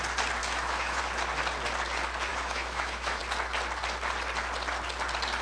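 Audience applauding, a faint, steady patter of many hands clapping.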